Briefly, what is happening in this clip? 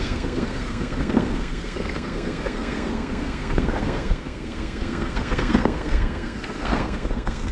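Kona Process X mountain bike descending rocky singletrack at speed: tyres on dirt and rock with a constant clatter of knocks and rattles from the bike.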